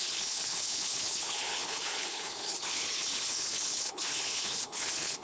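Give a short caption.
Sandpaper held by hand against a segmented wooden vase spinning on a wood lathe.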